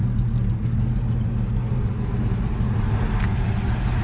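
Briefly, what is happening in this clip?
1953 Chevrolet panel truck's inline six-cylinder engine idling steadily, heard from beside the truck.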